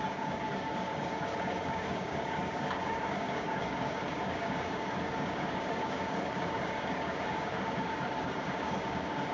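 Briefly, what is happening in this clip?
Fellows 4-60 rack gear shaper running with its cutter ram stroking up and down and no workpiece on the table, so not cutting: a steady mechanical running noise with a constant high whine.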